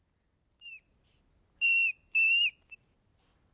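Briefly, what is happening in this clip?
Rats squeaking: short high-pitched squeaks, often in twos or threes.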